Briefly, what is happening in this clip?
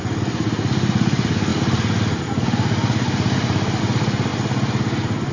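A small engine running steadily, with a fast, even low pulsing.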